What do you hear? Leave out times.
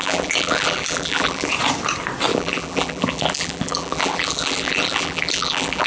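Close-miked eating sounds: crisp crunching and chewing of raw cucumber sticks and pickled ginger, a quick run of small crunches with a louder bite now and then.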